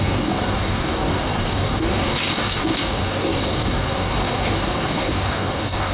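A dog digging in loose garden soil with its paws and snout, giving short bursts of scratching and pattering earth, most of them about halfway through.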